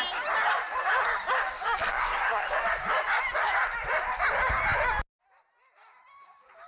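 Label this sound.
sled dogs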